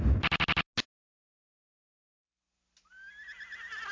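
A short loud burst with a deep rumble and a quick run of about six sharp hits, over about a second in. After a silence, a horse starts to whinny near the end: a wavering high neigh.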